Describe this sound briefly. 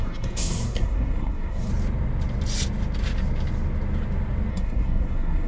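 Scania heavy-truck diesel engine idling steadily.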